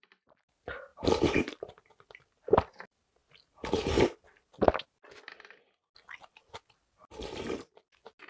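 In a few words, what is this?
slurping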